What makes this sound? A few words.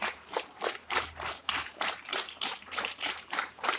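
clapping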